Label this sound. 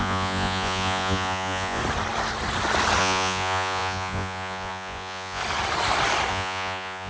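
waves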